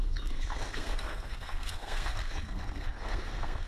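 Tractor diesel engine running steadily, mixed with mud and water splashing as the wheels churn in a flooded field.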